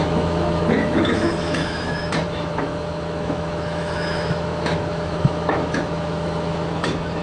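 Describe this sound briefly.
Liebherr R954 crawler excavator's diesel engine running steadily while its steel tracks clank and knock as it creeps up onto a low-loader trailer, with a few short squeals among the knocks.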